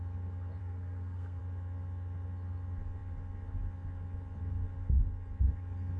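Steady low electrical mains hum on the recording, with two dull low thumps about half a second apart a little past four and a half seconds in.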